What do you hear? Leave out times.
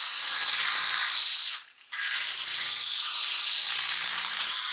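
Electric angle grinder with an abrasive disc grinding the bevel of a leaf-spring steel cleaver blade, in three passes with short pauses between them.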